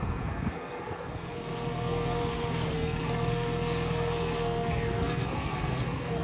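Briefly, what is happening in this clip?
JCB 3DX backhoe loader's diesel engine running under load while the backhoe digs soil and dumps it into a tractor trolley, with a steady whining note that dips now and then.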